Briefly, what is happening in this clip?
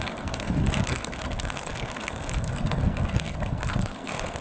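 Crinkly plastic snack packet being handled and pulled open, a dense run of irregular crackles and rustles.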